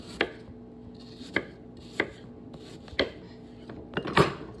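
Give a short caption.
A chef's knife chopping apple on a wooden cutting board: about a dozen separate knocks of the blade hitting the board at an uneven pace.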